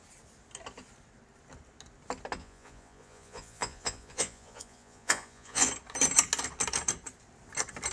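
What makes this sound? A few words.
checkering cradle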